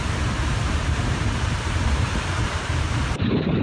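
Seljalandsfoss waterfall rushing, a steady, dense wash of falling water heard from right behind the falling curtain. About three and a half seconds in it changes abruptly to a lower, uneven gusty rumble.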